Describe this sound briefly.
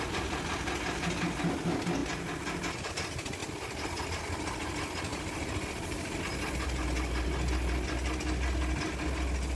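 Air compressor running steadily with a chugging knock, under the hiss of a gravity-feed paint spray gun spraying paint.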